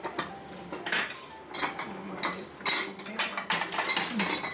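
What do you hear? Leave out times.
Dishes, pots and metal utensils being handled, with irregular clinks and knocks, several of them ringing briefly.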